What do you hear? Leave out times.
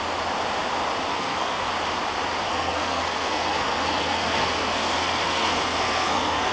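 Ocean surf rushing and washing against the rocks of a narrow sea inlet.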